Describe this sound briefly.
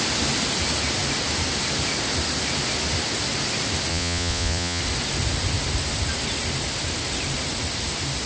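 Strong wind blowing through bamboo, a steady rushing hiss of leaves with a low, uneven rumble of gusts underneath.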